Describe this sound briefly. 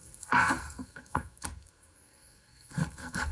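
Chef's knife slicing through raw pork butt on a wooden cutting board: drawn cutting strokes.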